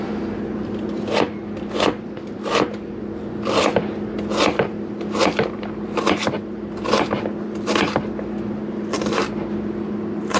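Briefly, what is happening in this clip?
Knife roughly chopping onion.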